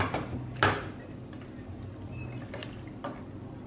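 Stainless steel ladle clinking against a stainless steel pot while stirring pineapple pieces in sugar syrup. There are a handful of sharp clinks, the loudest about a second in.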